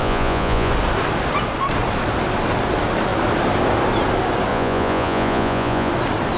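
Steady rushing wash of water churned up by a passing motor yacht's hull and wake.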